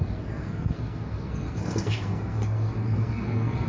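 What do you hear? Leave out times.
Garden birds heard live: a few short chirps and bursts of wing flapping at scattered moments over a steady low background hum.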